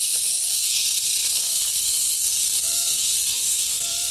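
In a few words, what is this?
buzzing hiss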